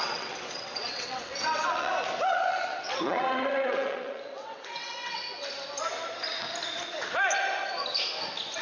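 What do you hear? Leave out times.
Basketball game sounds in a gym: a ball dribbling and players' and onlookers' voices.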